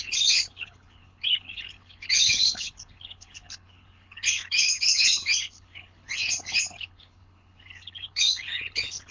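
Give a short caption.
Baby cockatiels and budgies chirping inside a nest box: many short, high calls throughout.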